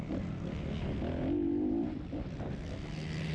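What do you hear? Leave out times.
Honda CRF230 dirt bike's single-cylinder four-stroke engine revving up and down repeatedly as the throttle is opened and closed around a motocross track.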